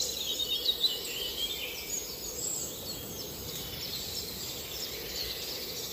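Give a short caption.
Ospreys calling at the nest.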